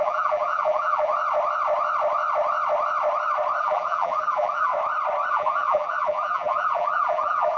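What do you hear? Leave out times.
A siren wailing in a fast yelp.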